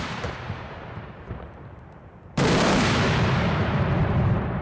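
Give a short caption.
Daytime fireworks shells bursting overhead.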